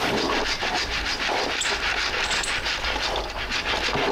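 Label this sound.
pan scraping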